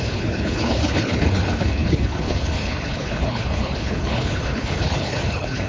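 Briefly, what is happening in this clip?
A double-stack intermodal freight train's cars rolling past close by: steel wheels on the rails in a steady, loud rumble.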